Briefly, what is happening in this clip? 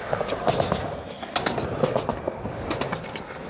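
Skateboard wheels rolling on smooth concrete, a continuous rough grind, with several sharp clacks and knocks from the board hitting the ground.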